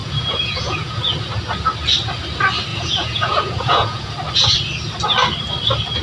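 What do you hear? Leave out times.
A flock of Indonesian native chickens (ayam kampung) clucking softly while they forage. Short calls come at irregular moments from several birds.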